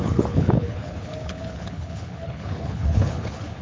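Passenger tricycle in motion, heard from inside its cab: a steady low ride rumble, with a cluster of knocks and rattles in the first second and another jolt about three seconds in as it goes over bumps.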